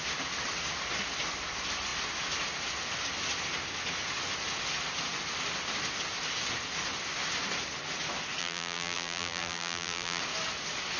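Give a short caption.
Heavy hailstorm: a dense, steady hiss and patter of hailstones and rain falling on the ground and the shelter roof overhead.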